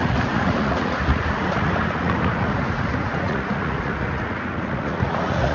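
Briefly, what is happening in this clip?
1953 Chevrolet 210's engine idling steadily.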